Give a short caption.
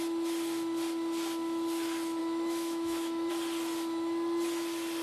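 Titan Capspray HVLP turbine paint sprayer running with a steady whine and a hiss of air and paint from the spray gun.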